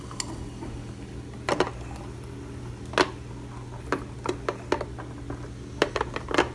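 Light scattered clicks and taps of a stainless-steel French press being handled on a glass stovetop, more frequent in the second half, over a faint steady low hum.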